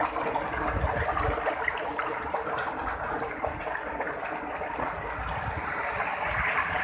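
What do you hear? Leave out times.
Water from a tubewell pump outlet gushing into a concrete tank and running off along an open channel: a steady rush and splash.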